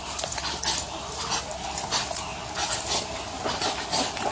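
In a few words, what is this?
duck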